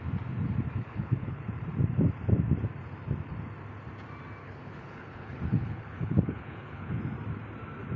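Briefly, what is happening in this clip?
Heavy trucks running in a loading yard, mixed with wind buffeting the microphone in irregular gusts.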